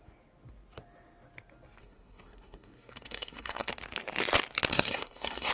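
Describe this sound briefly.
Trading card pack wrappers being torn open and crinkled by hand, in two bouts of dense crinkling rustle with a quieter stretch between them.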